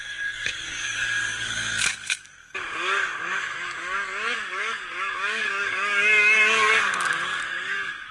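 A quad's engine running steadily for about three seconds, a sharp knock, then a snowmobile engine revving up and down over and over as the sled is ridden and turned through snow. The snowmobile is loudest about six seconds in and eases off near the end.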